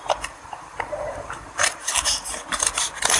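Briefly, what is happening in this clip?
Stiff plastic blister packaging of a micro SD card crackling and clicking as it is handled.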